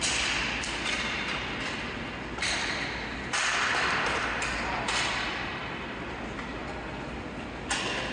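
Hockey game play: about seven sharp cracks and knocks of sticks and puck against each other and the boards, each ringing out briefly in the large rink, with a scraping hiss between them.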